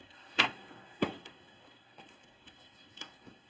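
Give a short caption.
Enclosed cargo trailer's rear ramp door being unlatched and lowered, with scattered metal clanks and knocks.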